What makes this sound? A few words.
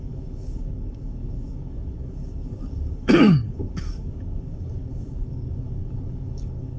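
cough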